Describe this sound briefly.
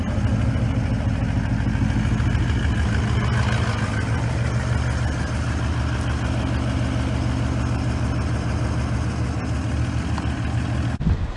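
Toyota LandCruiser 200 series V8 engine idling steadily.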